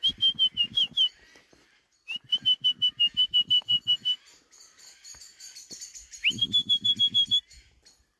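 Bird calling from the tree canopy: three runs of quick repeated high whistled notes, about six a second. Near the end come three loud, lower calls, each about half a second long.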